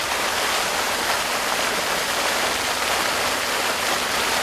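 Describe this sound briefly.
Steady rush of running water, like a stream or waterfall.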